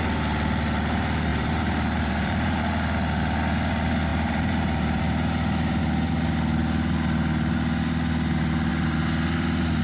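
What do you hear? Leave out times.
Tracked rice-hauling tractor's Mitsubishi engine running steadily as the loaded machine travels.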